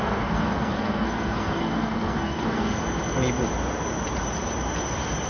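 Steady rumbling noise from wind and handling on the microphone of a camera carried at a walk along a forest trail, with a faint steady high-pitched insect drone above it.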